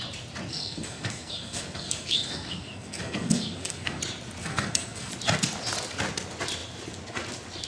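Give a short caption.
Hoofbeats of a Hanoverian mare trotting on sand arena footing: a steady run of dull thuds.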